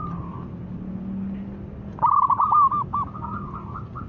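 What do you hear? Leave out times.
Zebra dove (perkutut) cooing.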